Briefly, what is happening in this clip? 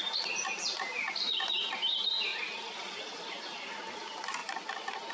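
Several small birds chirping and calling in many short, varied notes, with runs of quick sharp ticks at times.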